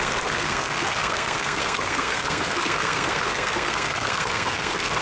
Guanxi Township, Hsinchu County - The sound of water
The sound of water, Binaural recording, Zoom H6+ Soundman OKM II